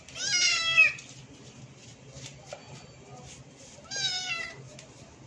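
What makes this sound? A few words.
kitten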